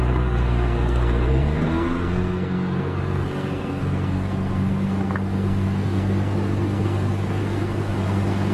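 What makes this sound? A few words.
boat motor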